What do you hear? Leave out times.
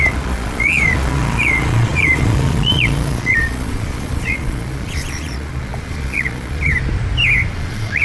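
Clay-colored thrush calling.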